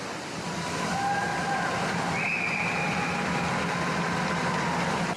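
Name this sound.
splash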